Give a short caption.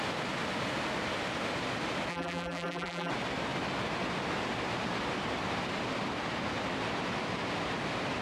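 Dettifoss waterfall, a very large volume of water plunging over the falls, heard close up as a loud, steady, unbroken rush.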